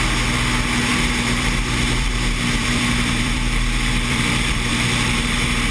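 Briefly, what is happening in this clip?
Single-engine jump plane's engine and propeller running steadily in flight, under loud rushing wind noise on the microphone outside the open aircraft.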